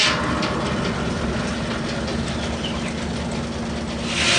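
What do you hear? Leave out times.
Large circular sawmill blade cutting through a log, driven by a 1936 Buick straight-eight engine that runs steadily underneath.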